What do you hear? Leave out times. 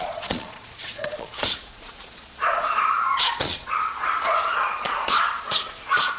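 Punches smacking into leather focus mitts in quick, irregular combinations of sharp slaps.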